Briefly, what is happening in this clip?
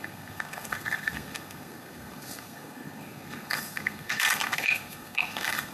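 Small hard plastic clicks and clacks as 3D-printed figures are handled and their jointed limbs are moved. A few light clicks come first.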